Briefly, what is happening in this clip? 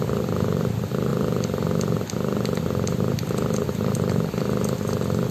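Cat purring steadily and without a break: a mother cat nursing her newborn kittens, a sign of contentment.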